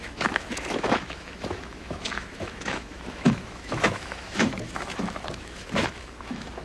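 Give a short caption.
Footsteps of a man walking away, an uneven series of short steps.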